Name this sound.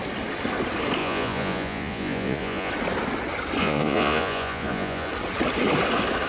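waves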